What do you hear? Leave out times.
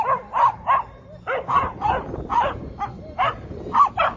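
Small Shih Tzu–Yorkie mix barking loudly in quick high-pitched yaps.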